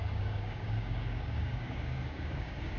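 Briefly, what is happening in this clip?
City street traffic: buses and cars passing.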